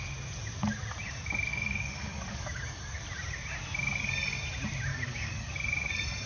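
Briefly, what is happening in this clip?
Outdoor ambience.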